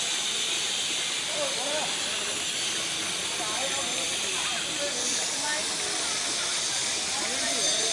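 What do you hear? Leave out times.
Water pouring in a thin stream from a carved stone spout and splashing into a wet stone channel, a steady hiss.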